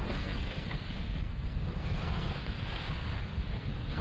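Strong wind buffeting the microphone high up a sailing boat's rigging, with the steady rush of waves below.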